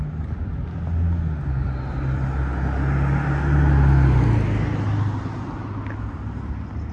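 A car driving past, its engine hum and tyre noise building to a peak about three and a half seconds in and then fading away.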